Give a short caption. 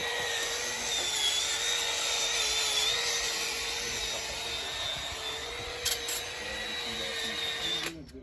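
Electric power tool motor running with a steady whine that wavers slightly as it is loaded against the engine block.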